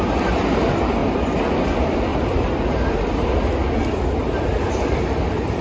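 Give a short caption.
Steady noise of traffic and rain on a wet city street, with a deep rumble underneath.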